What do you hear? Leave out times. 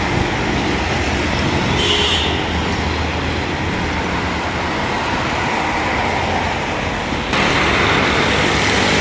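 Steady road-traffic noise.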